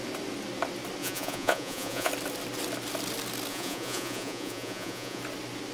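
Potting soil being scooped and poured from a plastic bag into plastic nursery pots, with a few short scrapes and crinkles in the first couple of seconds. A steady low hum runs underneath.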